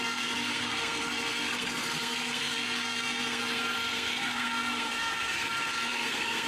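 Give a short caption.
Large sawmill circular saw blade ripping through a log, a loud steady whine over the rasp of the cut.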